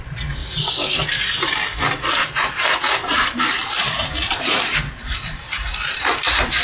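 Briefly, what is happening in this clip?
Scissors snipping through construction paper.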